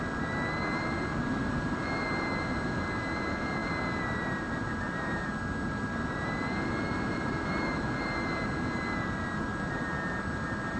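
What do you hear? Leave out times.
Onboard sound of a Bixler RC glider's electric motor and pusher propeller in flight: a steady whine that drifts slowly up and down in pitch, over a constant rush of wind and propeller noise.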